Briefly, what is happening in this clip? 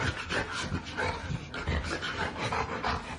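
A dog panting in quick, rhythmic breaths.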